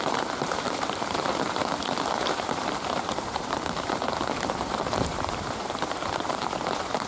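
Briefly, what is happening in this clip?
Rain pattering close by, a dense, steady crackle of drops.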